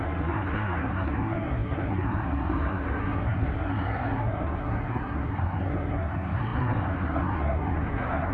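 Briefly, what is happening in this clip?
Jet airliner engines spooling up to takeoff power.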